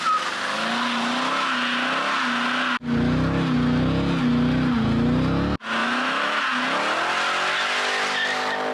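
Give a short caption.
C5 Corvette's LS1 V8 revving hard in a string of short clips that cut off abruptly several times, with tyres squealing and skidding through a burnout. Later the engine note rises and falls steadily, heard from inside the cabin.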